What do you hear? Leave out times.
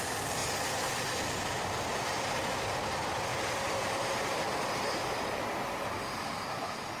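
E956 ALFA-X Shinkansen test train running by: a steady, loud rumble of wheels on rail.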